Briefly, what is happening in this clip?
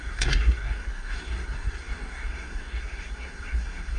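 Low wind rumble on the microphone of a kayak on open water.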